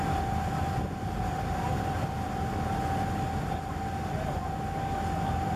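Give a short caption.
Motorboat engine running steadily underway: a constant low rumble with a steady whine on top.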